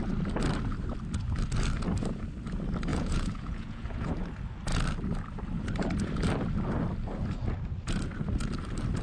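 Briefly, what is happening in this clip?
Mountain bike riding fast down a dirt trail: wind buffeting the microphone and knobby tyres rumbling over the ground, with frequent irregular clacks and rattles as the bike hits bumps.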